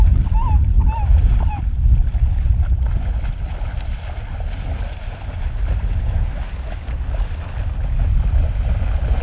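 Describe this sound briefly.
Wind buffeting the microphone over the rush of shallow creek water.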